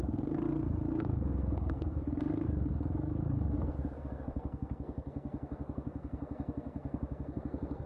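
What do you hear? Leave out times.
Trail motorcycle engine running steadily under way, with many sharp knocks and rattles as the bike goes over rough, rocky ground.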